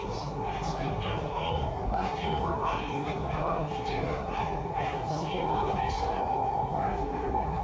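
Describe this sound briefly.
Jakarta MRT train running on its elevated track, heard from inside the carriage: a steady rumble of wheels on rail with a running hum.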